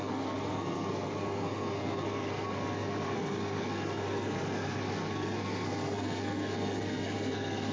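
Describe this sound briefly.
AquaCannon aeration system running: a steady mechanical hum with a constant low drone and a few steady higher tones.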